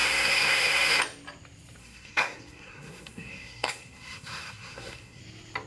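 Drill spinning the freshly painted ring and pinion gears of a Dana 30 front differential in reverse to roll out a contact pattern; it runs at a steady speed for about a second and a half, then stops. A few light clicks follow.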